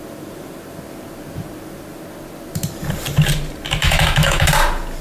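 Computer keyboard typing: a quick run of keystrokes starts about two and a half seconds in and lasts about two seconds, after a quiet stretch. The typing is a search query.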